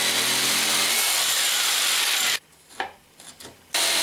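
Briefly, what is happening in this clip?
Corded jigsaw cutting a circular hole in thin plywood.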